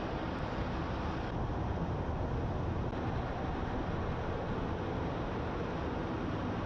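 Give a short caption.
Steady, loud rushing noise inside a Su-35 fighter's cockpit in flight: jet engine and airflow noise.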